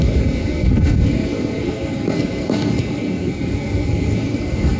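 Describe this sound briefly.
Outdoor yard ambience with wind buffeting the microphone in two low gusts, broken by a handful of sharp single pops of a baseball smacking into a leather glove.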